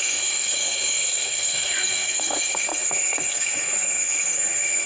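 Steady high drone of rainforest insects, with a short falling whistle about two seconds in and a few light snaps in the undergrowth around three seconds.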